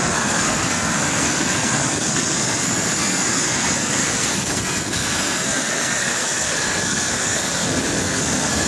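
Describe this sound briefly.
Storm surf on the Black Sea: waves breaking and washing up the beach and against a concrete groyne in a steady, continuous rush, with wind on the microphone.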